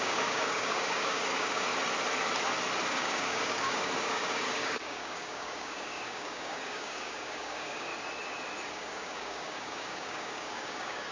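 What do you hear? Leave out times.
Steady rushing hum of a parked NYPD mobile command center truck running.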